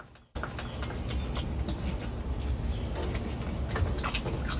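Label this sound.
opossum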